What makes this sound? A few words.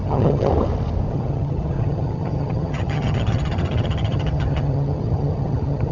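fishing reel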